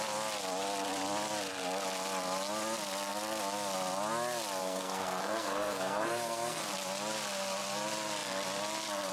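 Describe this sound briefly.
Gas string trimmer running hard while cutting tall grass.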